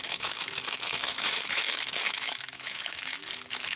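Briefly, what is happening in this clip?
A thin, translucent plastic bag crinkling in the hands as it is handled and opened.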